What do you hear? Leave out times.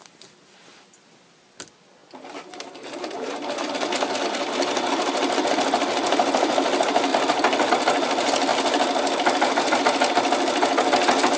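Bernina sewing machine doing free-motion stitching.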